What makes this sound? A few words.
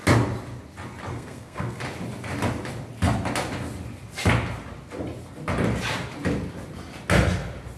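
LED strip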